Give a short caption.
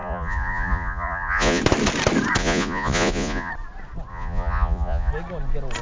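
A large flock of snow geese calling over the decoy spread, a dense constant clamour of honks.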